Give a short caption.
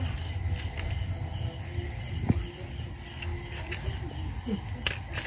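Night-time outdoor ambience: insects chirping steadily, with scattered light clicks and scuffs of cats moving and pawing over dry, stony dirt, over a low steady rumble.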